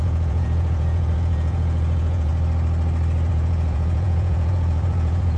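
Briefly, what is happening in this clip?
Inboard diesel engine of an abra, a wooden creek water taxi, running at a steady pace under way: a loud, even low hum that does not change.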